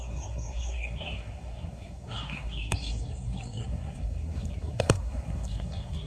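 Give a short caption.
Many small birds chirping and whistling over a low steady background rumble, with a few sharp clicks.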